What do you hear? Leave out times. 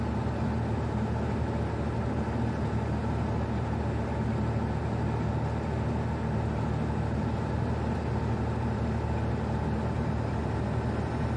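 Old International semi truck's diesel engine running steadily at highway cruising speed, heard inside the cab along with tyre and road noise.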